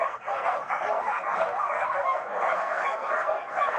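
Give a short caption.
Many harnessed sled dogs barking and yelping at once, a loud, dense chorus of overlapping short calls with no break. It is the racket of a sled-dog pack excited and eager to start running.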